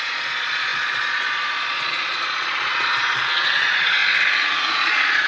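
DCC sound decoder playing a Class 150 Sprinter DMU's diesel engine running under way, through two small sugarcube speakers in an OO-gauge model. The sound grows louder from about halfway through.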